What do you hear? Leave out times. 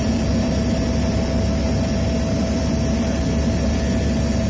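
Steady, loud running noise of the aircraft carrying the camera, a low rumble with a constant high whine over it, unchanging throughout.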